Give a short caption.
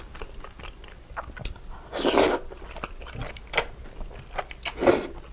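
Close-miked chewing of tteokbokki rice cakes and flat glass noodles: a run of wet mouth clicks and smacks.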